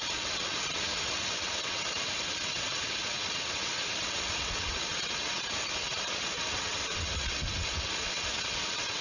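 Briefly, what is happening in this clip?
Steady, loud hiss of steam escaping from a homemade rocket-stove steam boiler running under pressure.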